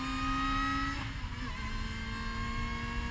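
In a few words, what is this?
race car engine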